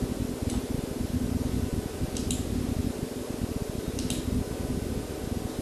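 Computer mouse clicking a few times, about three clicks spaced a second or two apart, some heard as a quick press-and-release pair, over a low steady hum.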